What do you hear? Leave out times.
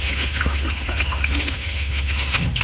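Pond water sloshing and dribbling as a small plastic container is dipped in and scooped full by hand, with a steady low hum underneath.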